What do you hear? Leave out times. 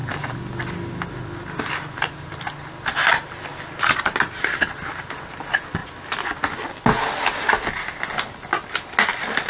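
A Yeti microphone's cardboard packaging is handled and opened by hand, giving irregular taps, clicks and scrapes.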